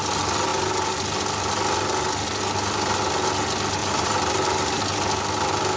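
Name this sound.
lathe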